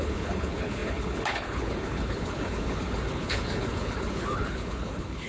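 Roadside traffic noise with a steady low rumble and faint voices of men nearby. Two brief sharp sounds come about one and a half and three and a half seconds in.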